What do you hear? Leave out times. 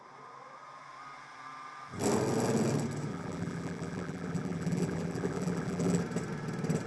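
Small benchtop milling machine (Sieg mini mill) with its spindle motor whining while an end mill cuts a pocket in a metal block.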